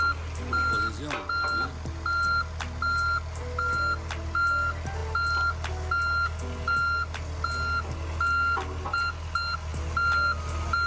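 Travel/backup alarm beeping about twice a second over the steady low running of a diesel engine, as the John Deere 50G compact excavator is worked.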